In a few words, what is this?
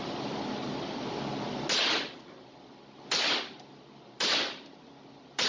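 rifle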